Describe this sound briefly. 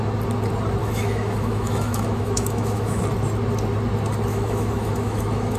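Soft chewing and small wet mouth clicks of someone eating a hot dog wrapped in baked dough.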